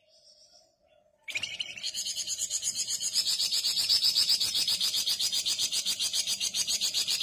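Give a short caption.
Olive-winged bulbul (kapas tembak) singing.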